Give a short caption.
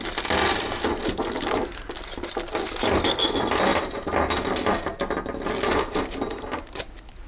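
Plastic parts bag crinkling as it is opened, with small metal nuts, washers and bolts clinking and ringing against each other and onto the bench.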